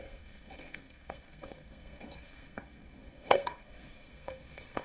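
Light taps and clinks of small hard objects against each other, about nine in all, several with a brief ring; the loudest comes about three and a half seconds in.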